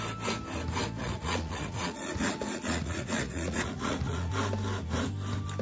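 Hand saw cutting through a clamped wooden board, rasping back-and-forth strokes at about three a second, stopping shortly before the end.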